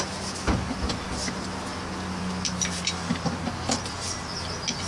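Scattered light clicks and taps, about a dozen at irregular intervals, over a faint steady low hum: hand work with a tool on a chopper's metal rear frame.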